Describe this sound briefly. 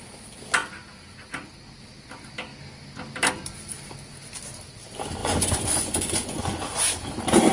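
A wrench clinks against a rusted-in exhaust oxygen sensor.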